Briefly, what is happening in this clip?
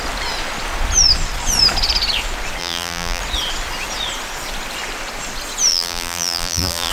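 Birds calling: short, high whistles that slide downward, in quick clusters of two or three, over a low steady rumble.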